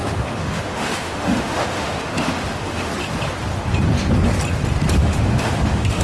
Lisbon, Belém district, at the shore of Tejo - four cables cycle
four cables dancing in the wind and hitting flag poles they are attached to. very strong wind.
Lisbon, Portugal, 27 September